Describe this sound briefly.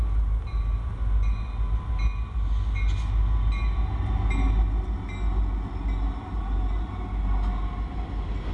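Canadian National freight train rolling through a grade crossing with a steady low rumble.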